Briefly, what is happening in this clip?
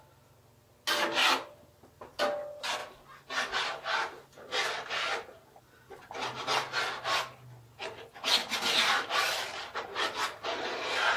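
Spatula scraping across the bottom of a large cast-iron skillet in repeated strokes while stirring thick sausage gravy.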